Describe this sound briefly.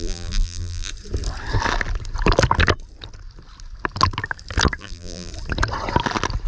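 Water heard through a camera just below the surface, muffled.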